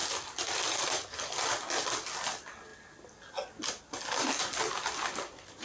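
Foil crisp packet crinkling at the start, then Lay's potato chips crunching as they are bitten and chewed, in a run of short crisp crunches with a short pause in between.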